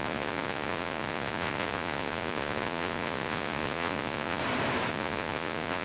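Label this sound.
rain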